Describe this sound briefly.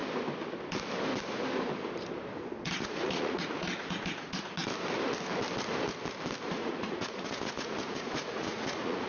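Consumer firework cake (battery) firing a rapid, continuous series of shots: comets launch and burst with sharp bangs in quick succession.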